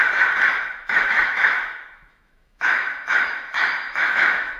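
A string of about eight pistol shots from a CZ P-10 C, fired in quick pairs and singles, each cracking sharply and fading quickly, with a short pause about two seconds in before the shooting resumes.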